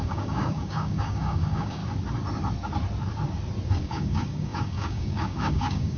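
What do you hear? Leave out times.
Graphite pencil hatching on drawing paper: runs of rapid, short scratching strokes, broken by a few brief pauses where the pencil lifts.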